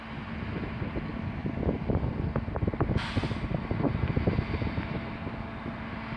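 MAN TGA truck's V8 diesel engine running steadily as it moves slowly along. Irregular low thumps come from about one and a half to four and a half seconds in, with a short hiss about halfway through.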